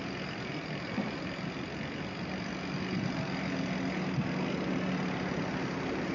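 Slow city traffic close by: the engines of a small bus and cars running at low speed, a steady hum, with a couple of sharp clicks.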